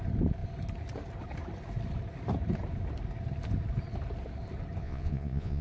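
Choppy water slapping against the hull of a small fishing boat, with a few louder knocks among the steady lapping, wind rumbling on the microphone, and a faint steady hum.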